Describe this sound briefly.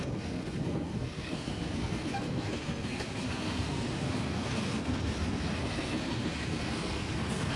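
Double-stack intermodal train's well cars rolling past at speed: a loud, steady rumble of steel wheels on the rails, with faint high wheel squeals now and then.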